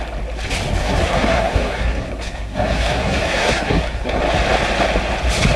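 Wind buffeting the microphone: a rushing noise that swells and eases in gusts.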